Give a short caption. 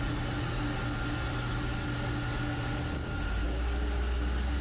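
Boeing 747-200F freighter's four jet engines running at close range.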